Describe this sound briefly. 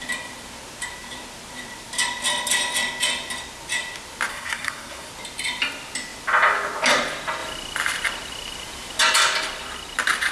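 Irregular metallic clinks, rattles and scrapes of snowplow spring hardware being handled: steel coil springs, eye bolts, nuts and washers, with nuts threaded on by hand and a few short rings of metal.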